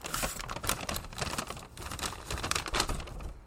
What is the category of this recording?
Sound effects > Objects / House appliances